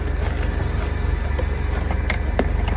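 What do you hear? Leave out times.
Plastic air filter housing and its clips being refitted by hand over a small car engine.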